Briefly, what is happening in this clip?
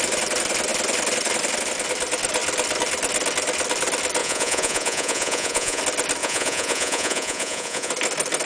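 Restored old electric sewing machine running at a fast, even stitch rate, sewing through several thick layers of denim.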